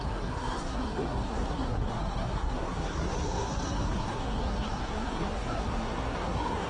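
Steady outdoor ambience in a city park: a low rumble of wind and distant traffic, with a faint high thin tone about three seconds in.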